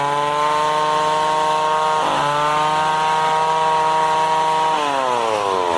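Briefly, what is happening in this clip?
A two-stroke chainsaw engine drives a portable ore sample mill that is grinding rock. The engine runs at high revs, its pitch climbing and sagging again and again.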